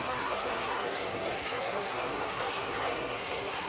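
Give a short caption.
Big Thunder Mountain Railroad mine-train coaster running along its track through a tunnel: a steady, loud rumble and clatter of the train's wheels on the rails.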